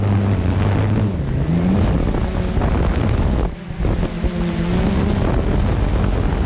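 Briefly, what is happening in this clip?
A drone's motors and propellers whining, heard from its onboard camera, the pitch wavering up and down as it manoeuvres, with wind rushing over the microphone. The sound dips briefly a few times.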